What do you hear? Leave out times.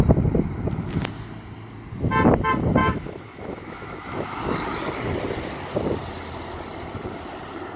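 Vehicle horns honking over the rumble of passing traffic.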